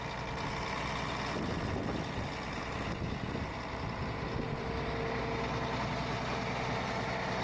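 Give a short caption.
Case IH 4894 tractor's diesel engine running steadily at idle, heard up close.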